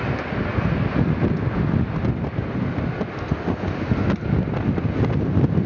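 Boeing C-17 Globemaster III's four turbofan engines running at taxi power as the aircraft turns on the runway. The sound is a steady, low-heavy noise, mixed with wind buffeting on the microphone.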